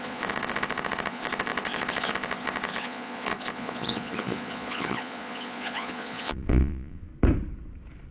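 Three rapid runs of mechanical clicking, about fourteen clicks a second, then two single clicks. Near the end come two loud, sharp hammer blows on a steel flat pry bar being driven under asphalt shingles.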